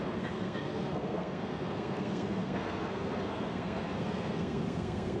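Train running on rails nearby: a loud, steady rumble that holds level throughout.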